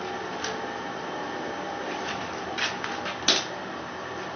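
A few sharp metal clicks and knocks from handling a Hardinge toolroom lathe's controls, the loudest about three and a half seconds in, over a steady machine hum.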